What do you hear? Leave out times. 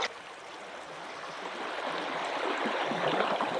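A river flowing steadily.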